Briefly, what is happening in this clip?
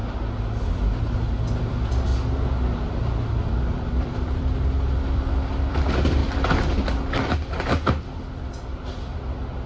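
Inside an Alexander Dennis Enviro400 double-decker bus on the move: the E40D chassis's diesel engine and driveline run with a steady low rumble and a droning tone that drifts slowly in pitch.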